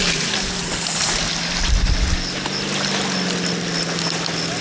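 Steady hum of a motorboat engine running out on the lake, its pitch dipping slightly just after the start. A brief, louder low rumble about two seconds in.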